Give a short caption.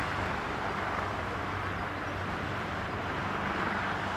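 Boeing 777 airliners' jet engines running at taxi power close by: a steady low rumble with a faint whine.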